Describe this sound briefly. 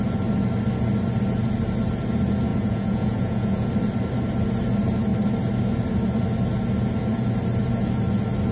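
Steady hiss with a mix of electrical hum tones from the CNC router and its shop equipment.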